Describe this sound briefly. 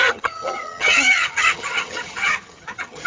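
Chickens clucking and squawking in quick, short calls.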